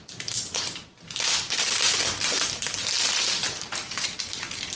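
Clear plastic jewellery packet crinkling as it is handled and opened to take out a pair of tassel earrings. It comes in several irregular bouts of rustling, loudest through the middle and fading near the end.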